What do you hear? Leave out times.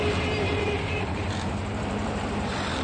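1941 Ford tractor's four-cylinder engine running steadily while the tractor is driven.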